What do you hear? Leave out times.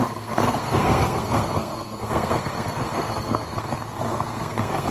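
Vacuum cleaner running, its hose nozzle sucking up a heap of metallic foil confetti from a shag rug: a steady high motor whine under the rushing noise of the flakes pulled up the hose, swelling and easing as the nozzle pushes into the pile.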